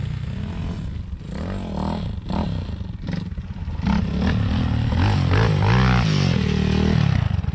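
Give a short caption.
BSE TTR250 dirt bike being ridden, its engine rising and falling in pitch over and over as the throttle is opened and closed.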